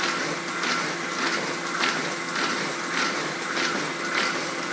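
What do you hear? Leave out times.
Stahl T50 buckle-plate and knife-fold paper folding machine running.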